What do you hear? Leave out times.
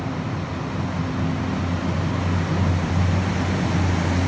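Taiwan Railways DR3100 diesel multiple unit pulling into a station platform: the low drone of its diesel engines grows steadily louder as it approaches and runs past.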